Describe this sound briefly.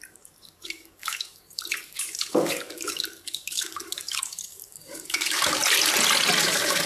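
Hands swishing and rubbing blanched pork bones and chicken feet in a basin of cold water, with scattered splashing.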